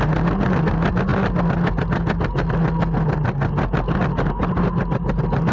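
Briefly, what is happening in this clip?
Longboard wheels rolling over the street.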